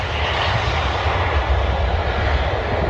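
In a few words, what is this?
jet airliner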